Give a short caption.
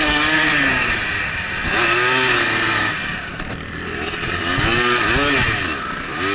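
Enduro dirt bike engine, heard up close from the bike, revving up and down again and again as it is ridden over rough off-road trail.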